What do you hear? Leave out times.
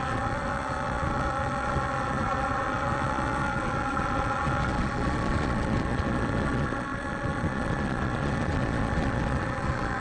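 Multirotor drone's motors and propellers whining steadily, the pitch wavering now and then as it manoeuvres, with wind rumble on the microphone underneath.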